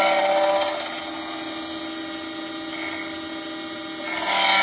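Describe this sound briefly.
Sec-9 computerized key-cutting machine milling a high-security key blank: a steady whine from its spindle and end-mill cutter, with several louder stretches of cutting.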